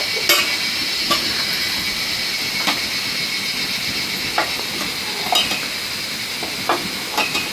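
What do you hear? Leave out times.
Utensil knocking and scraping against a cooking pot as food is stirred: about a dozen sharp taps at uneven intervals.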